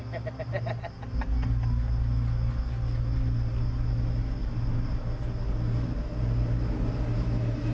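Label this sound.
vehicle engine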